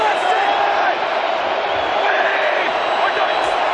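Stadium crowd noise: many voices blended into a steady din, with no announcer speaking.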